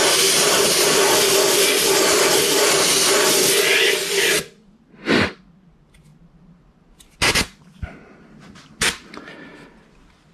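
Airbrush spraying paint in a steady hiss for about five seconds, then cut off suddenly as the trigger is released; a few short bursts follow.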